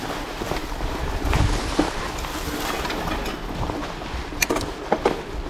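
Mountain bike being ridden over a stony track: a steady rushing of tyre and ride noise, broken by sharp clicks and knocks of the bike over rocks, several of them in the second half.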